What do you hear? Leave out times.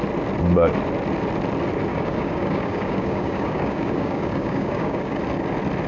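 Oxy-acetylene torch burning steadily with a slightly carbonizing flame (a touch of excess acetylene), giving an even, continuous hiss.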